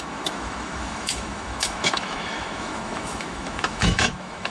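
Hand tools working on spark plugs: a few sharp clicks and knocks of a socket and wrench against the engine. The loudest knock comes about four seconds in, with a smaller one just after.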